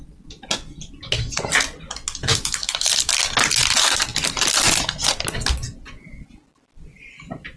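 Foil wrapper of a Panini Select soccer card pack being torn open and crinkled: a dense burst of crinkling about three seconds long in the middle. Light clicks and taps of cards being handled come before and after it.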